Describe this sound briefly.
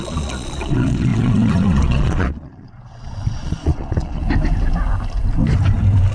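Muffled underwater sound heard through a camera's waterproof housing: a scuba diver's regulator breathing and exhaled bubbles rumbling and gurgling.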